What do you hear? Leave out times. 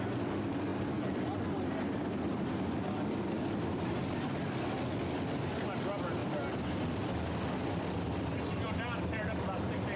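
Several modified dirt-track race cars' V8 engines running together in a steady drone as the field circles the oval at an even pace, with no hard revving.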